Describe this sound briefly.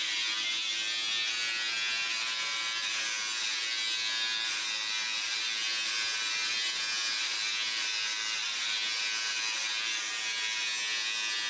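Electric hair clippers running steadily, buzzing as they trim a child's short hair.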